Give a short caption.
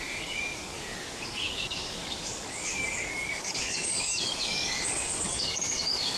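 Several songbirds singing and chirping over steady background noise.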